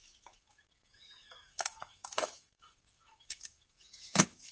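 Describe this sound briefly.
Plastic-sleeved pages of a portfolio display book being turned by hand.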